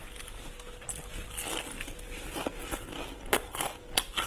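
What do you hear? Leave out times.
Close-miked eating.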